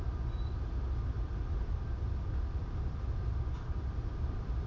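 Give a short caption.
Saphir Odoriko sightseeing train, an E261 series electric multiple unit, running along the line: a steady low rumble of wheels on rails.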